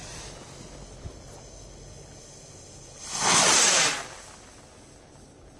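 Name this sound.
firework rocket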